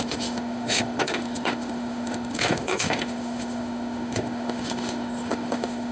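Soft handling sounds of a small spiral-bound journal and elastic cord: scattered light clicks and taps, with the loudest knock about two and a half seconds in as the journal is laid down on the wooden desk. A faint steady hum runs underneath.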